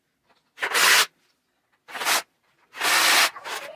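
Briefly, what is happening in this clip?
Cordless drill run in short bursts to drive the bolts of a wooden bench's leg frame.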